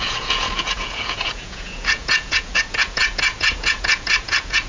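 Cut end of a small aluminum tube being sanded on fine-grit sandpaper to smooth it and take off the burr: a continuous soft rasping, then from about two seconds in quick back-and-forth scratching strokes, about five a second.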